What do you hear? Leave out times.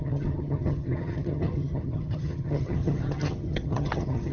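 Moving passenger train's running noise.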